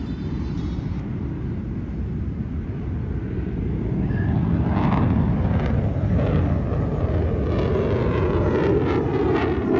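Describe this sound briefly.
F-16 fighter jet flying past, its engine noise swelling and fading with a sweeping whoosh that rises and falls in pitch.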